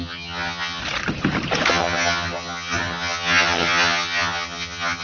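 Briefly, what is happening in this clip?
Water splashing and sloshing in irregular bouts as two dogs wade and paw about in a shallow plastic kiddie pool.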